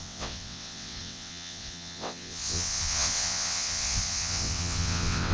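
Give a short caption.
Coated snapper fillets frying in a pan on a portable gas stove.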